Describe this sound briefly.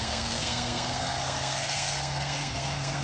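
Off-road vehicle engine running loud and steady, its pitch slowly climbing.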